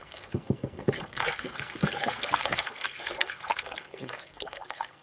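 Water splashing and dripping in small irregular splashes as a hooked fish is brought up out of the river. There are light knocks among them, and the sound eases off near the end.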